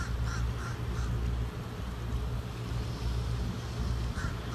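A bird giving short calls, three in quick succession near the start and two more near the end, over a steady low rumble.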